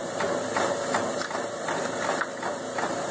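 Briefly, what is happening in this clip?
Vintage Jaeger cement mixer running.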